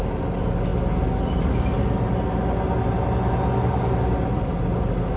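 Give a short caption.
MAN Lion's City Hybrid bus's six-cylinder MAN D 2066 diesel engine idling steadily.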